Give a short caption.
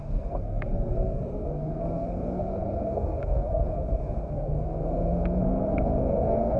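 2015 Chevrolet SS's 6.2-litre LS3 V8 accelerating from a standstill through its manual gearbox, heard from inside the cabin. The engine note rises in pitch, drops at a gear change and climbs again, getting louder as speed builds.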